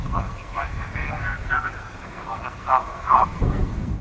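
A distant, thin-sounding voice in short broken phrases, like speech over a two-way radio, with a steady low rumble underneath. The voice is loudest near the end.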